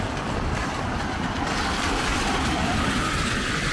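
Heavy rain on a city street with passing traffic, tyres hissing on the wet road, the hiss swelling a little in the second half.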